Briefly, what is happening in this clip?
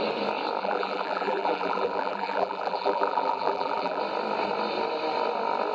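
Shortwave AM receiver tuned to 13585 kHz putting out steady static and hum, with no programme audible after the station's sign-off.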